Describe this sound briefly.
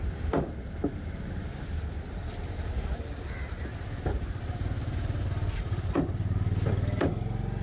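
Heavy knife chopping through a large fish onto a wooden chopping block: five hard chops and two lighter ones at irregular intervals.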